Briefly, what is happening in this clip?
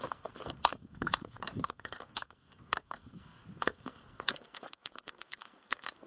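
Axe splitting firewood into kindling on a chopping block: a run of sharp, irregular chops and wood cracking, with split sticks clattering down.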